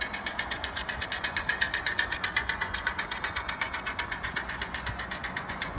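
A rapid, even ticking, about ten strokes a second, over a steady low hum, stopping near the end.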